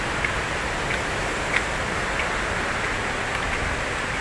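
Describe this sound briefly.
Steady rushing noise of falling water from Busra Waterfall.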